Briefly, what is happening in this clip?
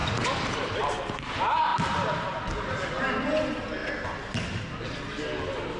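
Futsal ball being kicked and bouncing on a sports hall floor: a handful of sharp thuds.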